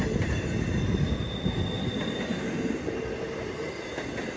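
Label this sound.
freight train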